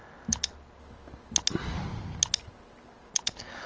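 Computer mouse button clicking four times, about once a second; each click is a pair of sharp ticks, press then release, as edges are selected one after another.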